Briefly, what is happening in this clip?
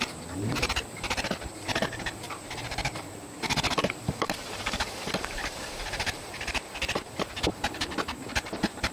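Handling noises from gloved hands working at a steel rebar stake and its string line.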